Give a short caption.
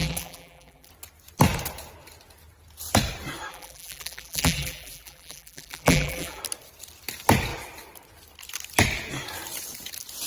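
Axe with a 4-pound head on a 36-inch handle chopping into the trunk of a dead standing tree.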